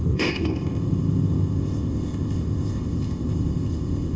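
One sharp tap about half a second in, over a steady low hum, with faint handling of an egg roll wrapper as it is folded and brushed with cornstarch water.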